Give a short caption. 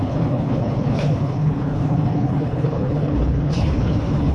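Steady, loud droning hum of room noise.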